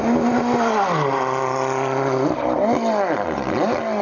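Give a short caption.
Ford Fiesta rally car's engine revving hard while it spins doughnuts, with the tyres spinning on tarmac.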